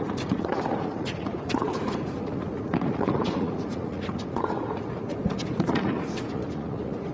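Tennis rally on a hard court: a serve struck near the start, then the ball hit back and forth by rackets about every one and a half seconds, with players' footsteps and shoe scuffs between the hits.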